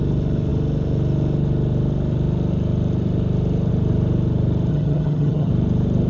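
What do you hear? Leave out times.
Small outboard motor on an inflatable boat.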